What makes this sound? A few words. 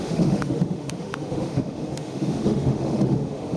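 thunder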